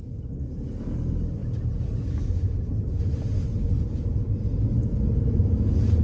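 Car driving, heard from inside the cabin: a low engine and road rumble that grows steadily louder as the car pulls away and picks up speed.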